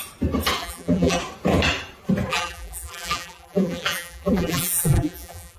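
Dog barking over and over in a quick string, about two barks a second.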